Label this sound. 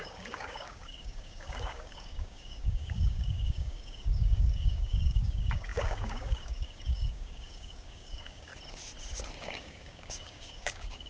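fish splash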